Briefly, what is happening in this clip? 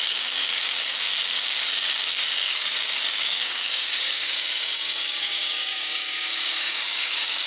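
Angle grinder with a 200-grit diamond polishing pad, grinding a petrified wood bar.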